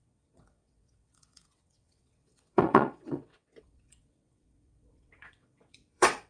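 Crunching bites into a fried rice-paper spring roll, loudest about two and a half seconds in, followed by chewing. One sharp, loud noise near the end.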